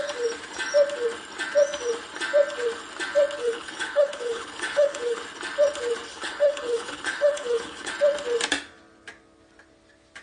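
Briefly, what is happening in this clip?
Antique cuckoo quail clock striking twelve. The quail bellows finish their quick high double notes.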